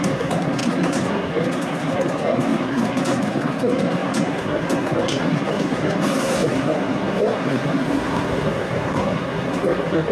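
Typing on a computer keyboard: irregular light key clicks, several a second, with short pauses.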